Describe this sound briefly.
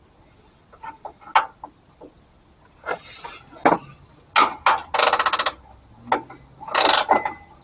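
Ratchet spanner clicking on its back strokes while it is swung to and fro on a rear shock absorber's mounting nut.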